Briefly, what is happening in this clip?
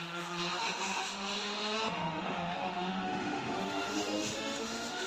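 Historic Ford Escort race cars coming through a corner one after another, their engines revving hard. The pitch rises and falls as they brake, shift gear and accelerate away.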